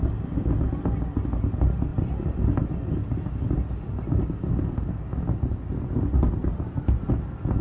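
Distant fireworks display: a continuous rumble of overlapping booms, with scattered sharp crackles and pops.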